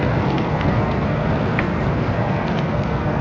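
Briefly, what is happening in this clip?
A huge wooden structure fully ablaze: the big fire's steady low rushing noise, with scattered small crackles and pops.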